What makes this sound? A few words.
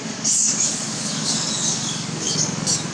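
animal call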